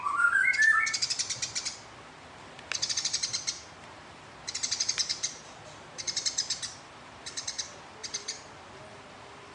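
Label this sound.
sparrow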